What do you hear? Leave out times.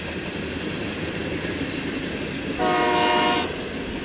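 Union Pacific EMD SD70M locomotive's multi-chime air horn sounding three blasts.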